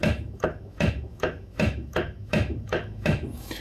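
Repeated sharp metal knocks, about two and a half a second, as a Triumph T140 gearbox mainshaft gripped with mole grips is worked against a dead stop. The shaft will not come out of the gearbox shell; the mechanic thinks a nut at its far end, holding the sprocket in the primary chain case, is still holding it.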